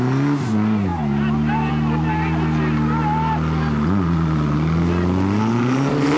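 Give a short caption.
Rally car engine running and revving up and down under load while the car is pushed out of a ditch.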